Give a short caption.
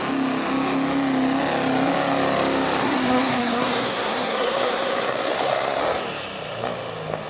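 Turbocharged diesel pickup engine running flat out while pulling a weight-transfer sled, with a high turbo whistle climbing steadily.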